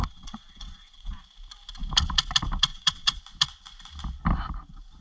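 Airsoft gun firing a quick string of shots, about five a second for under two seconds, amid thumps of movement and gear handling.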